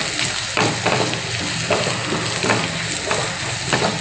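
Shallots, garlic and crushed red chilli sizzling in coconut oil in a nonstick frying pan, stirred with a wooden spatula that scrapes and knocks against the pan over and over, every half second or so.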